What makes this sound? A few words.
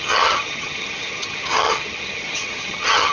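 breathing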